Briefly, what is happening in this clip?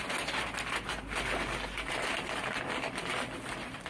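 Stiff gold metallic brocade gele fabric rustling and crinkling as it is wrapped, pleated and tucked around a head, handled close to the microphone.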